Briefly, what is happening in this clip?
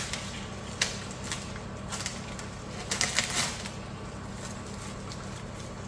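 Thin plastic bag rustling and crinkling in a few short bursts as raw beef is pulled out of it, over a steady low hum.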